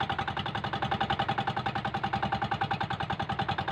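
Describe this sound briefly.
Engine of a motorized outrigger boat running steadily while under way, a rapid, even beat of firing pulses.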